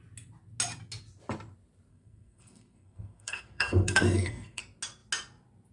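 Steel spoons clinking and scraping against a stainless steel bowl as puffed rice is mixed with chutney. Scattered single clinks come first, then a longer spell of clatter and scraping about three and a half seconds in, followed by a couple more clinks.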